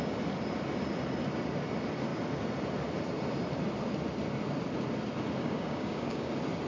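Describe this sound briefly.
Steady cabin noise of a jet airliner in flight: engine drone and air rushing past the fuselage, heaviest in the low range.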